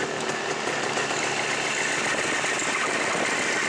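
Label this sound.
motorcycle engine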